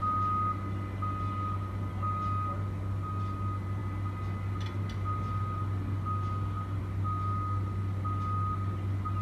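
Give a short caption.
A backup alarm beeps on one tone, evenly and without pause, over the steady low drone of a Caterpillar excavator's diesel engine running as it handles a steel gas pipe.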